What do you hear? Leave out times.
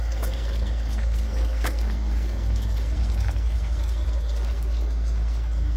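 Water trickling and pouring steadily, with scattered small drips and a steady low rumble underneath.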